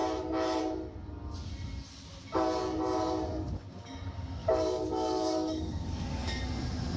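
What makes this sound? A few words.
passenger train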